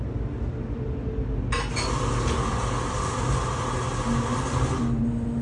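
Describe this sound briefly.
Dishes and cups clinking with a few light knocks.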